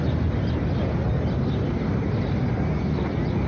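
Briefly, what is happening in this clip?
Steady low rumble of outdoor ambience at an open-air show-jumping arena, with faint short high chirps recurring throughout.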